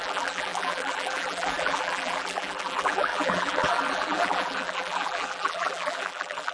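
Audience laughing and clapping after a punchline, with scattered individual laughs over it, easing off near the end.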